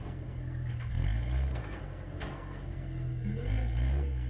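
Off-road vehicle engine revving in repeated surges, its pitch climbing and falling back every couple of seconds, with a couple of short sharp clacks.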